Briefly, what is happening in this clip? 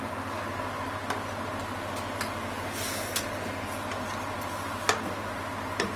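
Steady low hum with about seven sharp clicks and ticks at irregular intervals.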